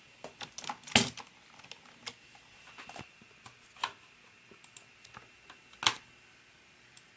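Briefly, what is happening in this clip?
Irregular clicks and taps from working a gaming laptop's touchpad and keys.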